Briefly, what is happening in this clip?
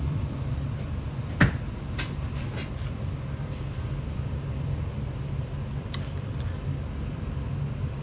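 A steady low background rumble.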